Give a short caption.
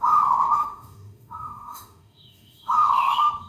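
Zebra dove (perkutut) cooing: a series of short coos.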